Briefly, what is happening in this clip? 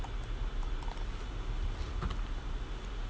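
A few faint, scattered keystrokes and clicks on a computer keyboard, over a low steady hum.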